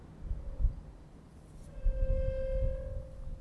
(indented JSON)
{
  "title": "Arbesbach, Arbesbach, Österreich - All along the watchtower",
  "date": "2017-07-02 18:19:00",
  "description": "A metal flag that sits on an old watchtower and mourns with the wind since forever.",
  "latitude": "48.49",
  "longitude": "14.96",
  "altitude": "894",
  "timezone": "Europe/Vienna"
}